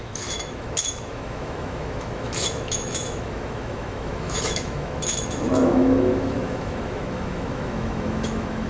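Long steel cylinder head bolts clinking against one another in a hand, a handful of light metallic chinks with a short ring, over a steady background hum. A brief low hum rises and fades about two-thirds of the way through.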